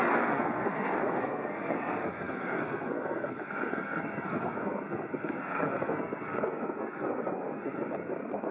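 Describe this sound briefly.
Boeing 767-300ER twin-jet landing.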